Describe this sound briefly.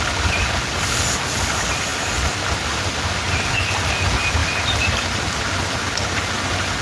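Songbirds chirping in short, scattered high calls over faint outdoor background noise.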